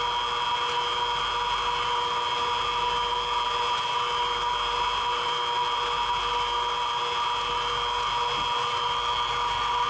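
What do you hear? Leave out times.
Mini mill running with a steady whine as a four-flute 3/8-inch end mill cuts a full-width slot about a quarter inch deep in Delrin plastic. The cut goes through the Delrin very easily.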